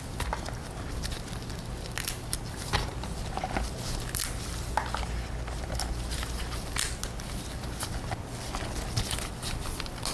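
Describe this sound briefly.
Stems being snapped and pulled off shishito peppers by hand.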